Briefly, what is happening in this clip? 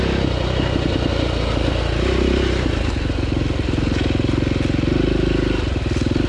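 2009 KTM 530 EXC single-cylinder four-stroke engine running hard on a dirt trail, its revs rising and falling over and over as the throttle is opened and closed.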